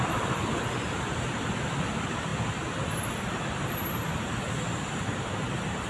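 Steady road traffic noise: a low rumble with a hiss above it.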